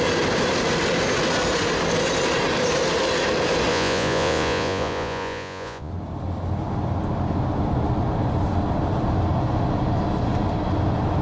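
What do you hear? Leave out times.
Freight train's hopper cars rolling past on the rails.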